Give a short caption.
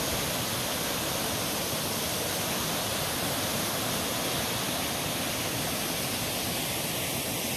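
A dam outlet discharging a high-pressure jet of water into a spray plume.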